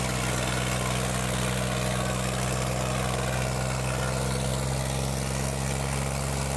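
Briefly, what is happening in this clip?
Sonalika 50 tractor's diesel engine held at constant high revs while straining to pull a harrow, its exhaust pouring black smoke; one steady engine note with no change in pitch.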